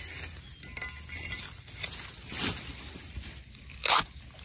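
A metal digging blade chops once into the soil at the base of a wild bamboo shoot about four seconds in: a single sharp, loud strike. Before it there is only faint rustling.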